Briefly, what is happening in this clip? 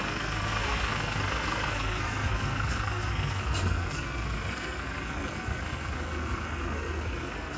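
Toyota Hilux Conquest pickup's diesel engine idling with a steady low hum.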